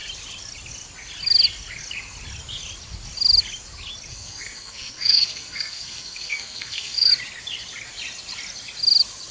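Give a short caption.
Birds and insects calling.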